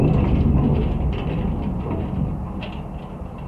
some old abandones rusty cradle-like machine in vineyard. contact microphone
Chania, Greece, May 2019